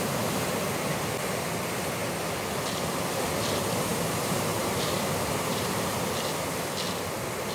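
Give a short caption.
Sea surf breaking against rocks.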